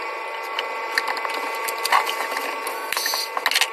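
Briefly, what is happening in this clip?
Sharp knocks and clicks from plywood panels and tools being handled and set down while a small drawer box is glued and clamped together, at irregular intervals over a steady background hum.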